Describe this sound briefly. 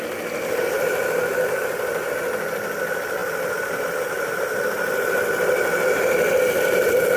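Live-steam plant of a model steam launch running under test: a steady mechanical running sound from its small brass steam engine and boiler.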